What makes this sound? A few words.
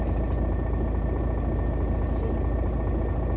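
bus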